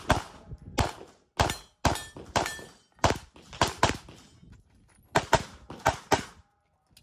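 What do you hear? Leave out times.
Walther PDP SF 9mm pistol firing a fast string of shots, mostly in quick pairs, during a Carry Optics stage run.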